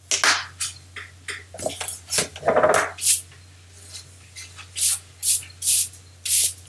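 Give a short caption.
Drawing pencils being handled on a drawing desk: scattered clicks and taps.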